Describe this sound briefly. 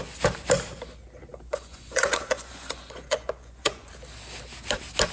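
A new E-clip being pushed onto the crankshaft of a Stihl MS 650 chainsaw's clutch with a screwdriver: irregular metal clicks, taps and scrapes as the tool slips and presses on the clip until it seats.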